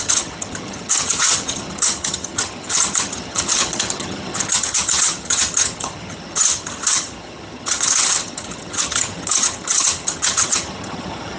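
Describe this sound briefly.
Shengshou Aurora Megaminx being turned fast in a speedsolve: rapid bursts of plastic clicking and clacking as its faces turn, broken by a few short pauses.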